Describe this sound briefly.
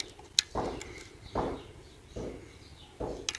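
Metallic clicks of a Mendoza .22 rifle's bolt being worked by hand: a quick run of clacks as the bolt closes on a cartridge.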